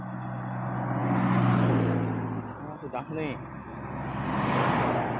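Two motor vehicles passing close by, one after the other. The first brings a steady engine hum that swells and fades about one and a half seconds in, and is the loudest part. The second is a rush of tyre and engine noise that peaks near the end.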